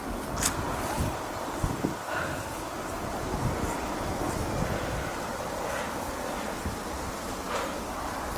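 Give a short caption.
Outdoor ambience of a walk along a rural path: a steady low rumble and hiss, faint voices, and scattered short chirps and clicks, with no single sound standing out.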